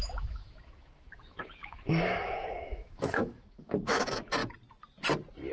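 Sharp knocks and rubbing in an aluminium-free canoe setting: a few hard knocks against the canoe, with rustling stretches before and after, while a hooked largemouth bass is being landed.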